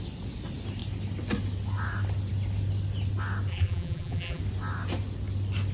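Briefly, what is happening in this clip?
Birds calling outdoors in short, harsh repeated calls: a few early on.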